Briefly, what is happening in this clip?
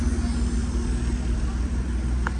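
Low, steady rumble of a car engine running, with a faint steady hum over it.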